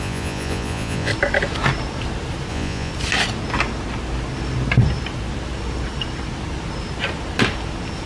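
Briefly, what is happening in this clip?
Pencil shading on paper.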